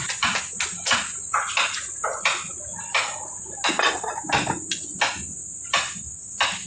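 Crickets chirping steadily with irregular sharp clicks, one or two a second, and a louder metallic clank about three and a half seconds in as the aluminium lid is set on the cooking pot.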